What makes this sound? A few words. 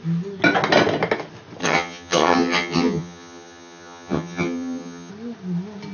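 dishes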